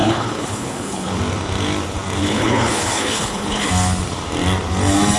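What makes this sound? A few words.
electric train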